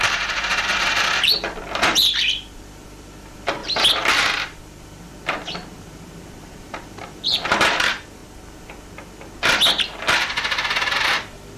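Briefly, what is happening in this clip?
Coins clattering and sliding across a hard tabletop as a pet budgerigar picks them off a stack with its beak and tosses them.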